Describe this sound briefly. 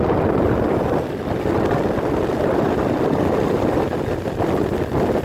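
Vehicle noise from inside a car moving along a rough road: a steady rumble and rush of wind and tyres that keeps rising and falling in level, with wind buffeting the microphone.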